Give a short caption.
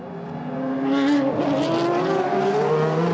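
Several DTM touring cars' 4-litre V8 engines accelerating hard out of a hairpin in close company.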